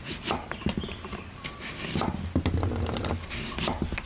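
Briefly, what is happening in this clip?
Cleaver slicing through a large raw taro and knocking on a wooden cutting board.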